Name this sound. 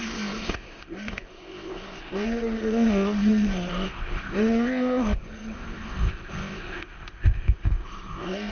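dirt bike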